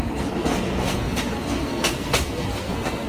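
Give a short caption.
A Yangon Circular Railway train running, heard from inside the carriage: steady rolling noise with the clickety-clack of the wheels over rail joints.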